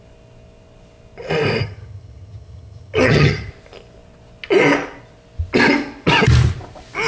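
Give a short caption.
A man coughing and choking.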